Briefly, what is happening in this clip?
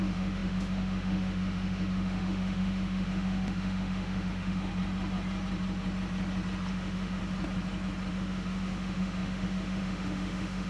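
Pickup truck engine idling steadily, a low even hum.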